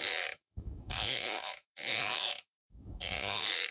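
Elevation turret of a DiscoveryOpt ED-PRS 4-20x52 rifle scope being turned by hand: rapid runs of crisp detent clicks, in four turns with short pauses between them.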